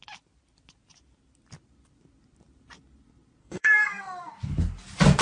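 A cat's single meow, sliding down in pitch, followed about a second later by a run of loud knocks and rattles.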